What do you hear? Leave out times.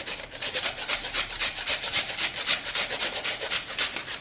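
Onion being grated on a small handheld metal grater.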